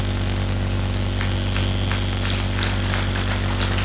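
Steady low electrical mains hum with a hiss and a few faint crackles, the background noise of a public-address microphone system between spoken phrases.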